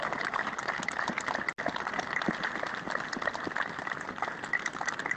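Scattered applause from a small crowd: sparse, irregular hand claps, heard one by one rather than as a dense roar.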